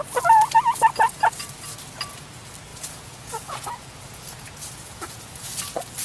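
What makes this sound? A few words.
chicken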